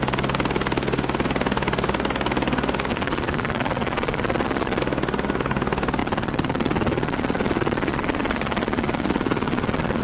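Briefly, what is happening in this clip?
Steady rotor and motor noise of a rotorcraft in flight, an even drone with a regular low pulsing.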